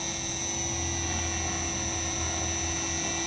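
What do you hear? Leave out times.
Align T-Rex 450 SE electric model helicopter flying: a steady high whine from its motor and rotor head.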